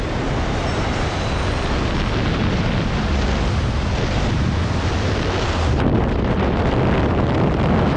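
Wind rushing over the onboard camera of a small aircraft in a descent, with a steady low rumble of its motor. The high hiss drops off abruptly about five and a half seconds in.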